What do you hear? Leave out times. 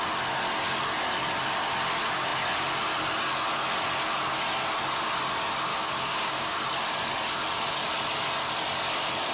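Steady engine drone under a loud rushing noise of wind and water, holding level with no change in pitch.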